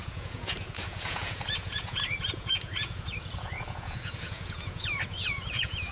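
Birds chirping: a quick run of short chirps that rise and fall in pitch, starting about one and a half seconds in, over a low steady rumble, with a sharp click about two and a half seconds in.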